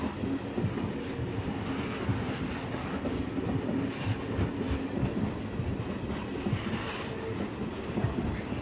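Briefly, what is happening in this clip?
Freight train of PKP Cargo hopper wagons rolling past close by: a steady rolling rumble packed with the clatter of wheels over the rails, with no break.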